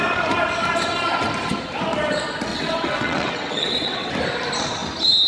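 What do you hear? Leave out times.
Basketball game in a large gym: a ball bouncing on the hardwood court, with indistinct players' and spectators' voices throughout.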